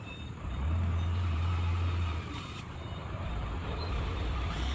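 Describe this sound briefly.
Motor grader's diesel engine working as it moves over a mound of dirt, with a reversing alarm beeping in short runs.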